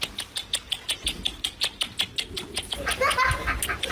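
Fast, even clicking, about seven clicks a second, with a domestic cat meowing once about two and a half seconds in.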